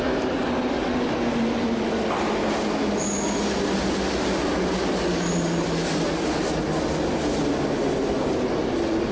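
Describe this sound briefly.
A metro train running into the station and braking to a stop: the motor whine falls steadily in pitch as it slows, over the rumble of wheels on rail.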